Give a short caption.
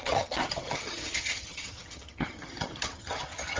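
A blaster box of basketball trading cards being opened: plastic wrap crinkling and cardboard tearing, with scattered clicks and rustles as the packs are taken out.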